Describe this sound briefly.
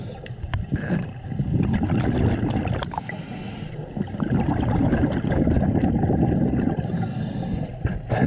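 Scuba diver breathing underwater through a regulator. Each breath in is a short hiss, and each breath out is a longer low rumble of bubbles.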